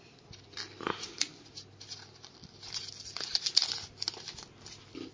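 Thin plastic protective film being peeled off a smartwatch, crinkling in short scattered bursts that are busiest around three to four seconds in.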